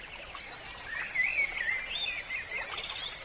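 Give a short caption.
Outdoor chorus of small animals chirping.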